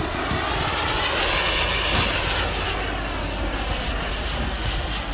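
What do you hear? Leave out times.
Radio-controlled model jet flying past overhead.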